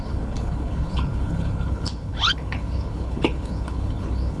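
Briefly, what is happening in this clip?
Close-miked eating sounds: a man chewing a mouthful of rice and soy-sauce egg, with scattered short mouth clicks and smacks.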